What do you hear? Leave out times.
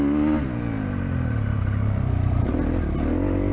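Enduro dirt bike engine ridden hard off-road, its pitch rising and falling over and over as the throttle is opened and shut, easing off briefly a couple of times.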